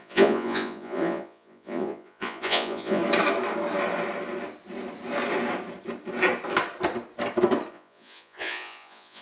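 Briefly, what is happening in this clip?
Handling noise from a kitchen mixer tap being fitted into a stainless steel sink: irregular knocks and clatter of metal against the sink, with rustling and scraping as the tap and its hoses are worked down through the mounting hole.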